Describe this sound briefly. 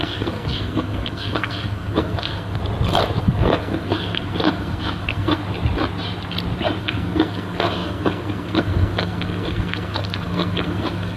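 Close-up mouth sounds of a man chewing raw shrimp cured in fish sauce.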